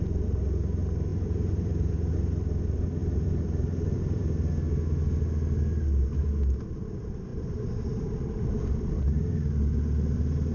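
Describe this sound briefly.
Kawasaki Z650 motorcycle engine running as the bike rides along, mostly steady and deep.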